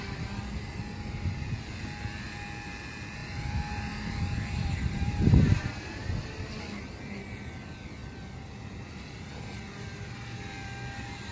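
ALIGN T-REX 150 micro electric RC helicopter flying, its motors and rotors making a whine that rises and falls in pitch as it manoeuvres. Wind buffets the microphone throughout, with one loud gust about halfway through.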